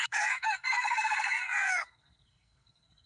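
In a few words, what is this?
rooster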